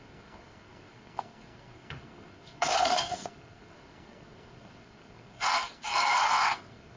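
Foam spurting out of the neck of a squeezed rubber balloon with a hissing sputter, in three short spurts: one about three seconds in and two close together near the end.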